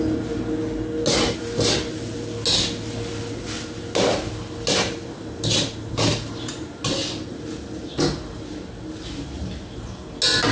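Spatula scraping and knocking against a metal wok as fried rice is stirred, in irregular strokes roughly every half second to a second, with the loudest knock near the end.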